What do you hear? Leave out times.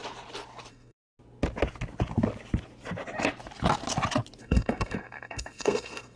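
Trading cards and a small cardboard card box being handled: an irregular run of sharp taps, clicks and card slaps with some crinkling.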